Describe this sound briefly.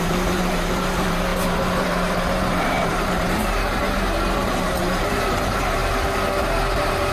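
Sinotruk concrete mixer truck's diesel engine running steadily while the rotating drum discharges concrete down the chute.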